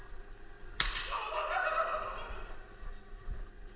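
A sharp crack of airsoft gunfire about a second in, with a second one right behind it, followed by a short shout lasting about a second, over the low rumble of a player moving.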